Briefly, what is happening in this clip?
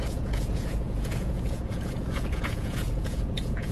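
Eating sounds: chewing and faint rustles and clicks from handling a sandwich and its wrapper, over a steady low hum in a car cabin.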